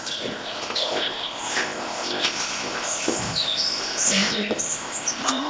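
Small birds chirping: short, high calls that rise and fall, scattered and more frequent in the second half, over a steady outdoor hiss. Two sharp clicks stand out, one about two and a half seconds in and one near the end.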